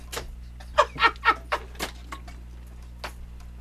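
A man laughing in short breathy bursts, mostly silent wheezes with a few voiced pulses, over a steady low electrical hum.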